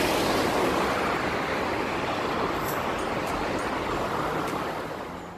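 Road traffic: the steady noise of a motor vehicle passing close by, fading out near the end.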